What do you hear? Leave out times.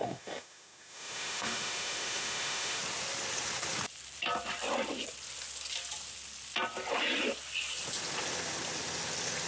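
Quails deep-frying in hot oil in a large metal pan, a steady sizzle.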